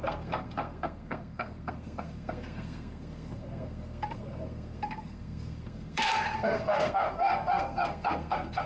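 A man laughing in loud, rhythmic 'ha-ha' bursts that die away. After a quiet stretch of about three seconds, the laughter breaks out again suddenly, at full force.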